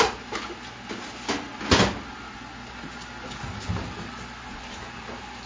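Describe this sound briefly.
Scattered metal knocks and clanks at an electric range as the oven door is opened and a metal baking pan is handled at the oven.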